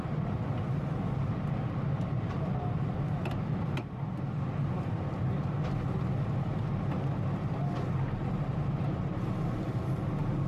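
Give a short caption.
Steady low rumble of street ambience around an outdoor charcoal barbecue stall.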